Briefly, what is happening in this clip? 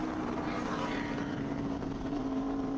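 1100cc sport motorcycle engine running through an SC Project aftermarket exhaust, recorded close to the exhaust while riding.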